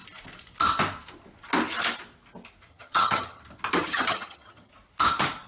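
Toy foam-dart blaster being primed and fired over and over: a string of sharp plastic clacks, about one a second, some coming in quick pairs.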